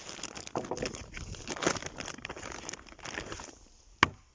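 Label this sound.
plastic bag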